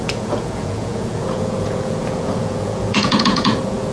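Clicking of a Morse hand key being keyed, with the T/R switch relay clicking over between transmit and receive: a single click at the start and another just after, then a quick run of about eight clicks about three seconds in.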